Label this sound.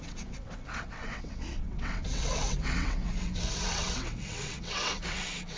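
breathing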